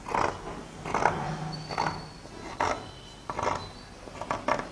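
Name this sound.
scissors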